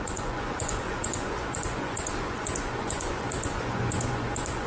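Computer mouse button clicking at an even pace, about two clicks a second, each click a quick press-and-release pair. The clicks are points being placed one by one to draw a star-shaped mask.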